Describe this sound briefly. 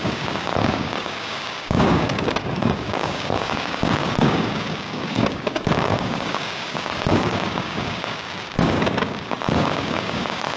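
Aerial fireworks display: shells bursting with sharp bangs at irregular intervals over a haze of crackling stars.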